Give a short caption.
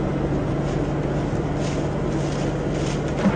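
Steady low hum of the running air seeder and tractor machinery, with a few light knocks of plastic pails being set under the drop tubes.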